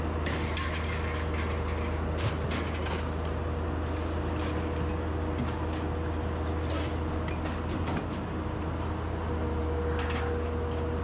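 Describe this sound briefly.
Grapple loader's engine and hydraulics running steadily with a whine, while the grapple handles scrap metal and drops it into a steel truck bed.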